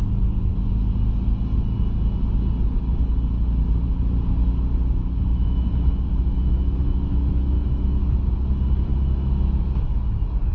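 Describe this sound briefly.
A 1973 Volkswagen T2 bus's stock 1600cc air-cooled flat-four engine, fitted with a Weber 32/36 carburettor, running under way and heard from inside the cab along with road noise.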